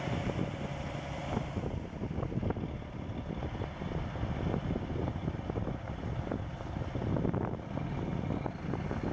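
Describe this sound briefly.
Caterpillar C13 straight-six diesel of a 2007 Freightliner Columbia semi tractor running as the truck is driven.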